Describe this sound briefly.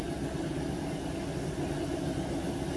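Drag-racing motorcycle engines running at low revs.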